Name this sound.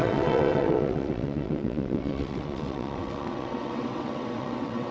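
train horn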